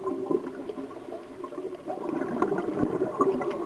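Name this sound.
scuba bubbles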